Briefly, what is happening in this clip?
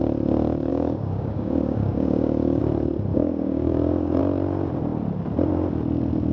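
Sport quad's engine running hard under the rider, its pitch climbing and dropping with the throttle and gear changes, with knocks and rattles from the machine over the bumps.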